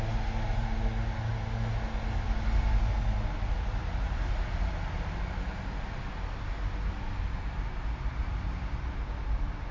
all the mornings of the ... - aug 25 2013 sunday 09.34
Maribor, Slovenia, 25 August 2013